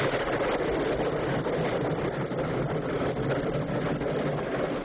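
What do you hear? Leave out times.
Automatic car wash working over the car, heard from inside the cabin: a loud, steady rush of water spray and machinery against the body and windows.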